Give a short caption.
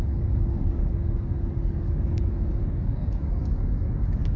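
A car driving on a highway, heard from inside the cabin: a steady low road-and-engine rumble.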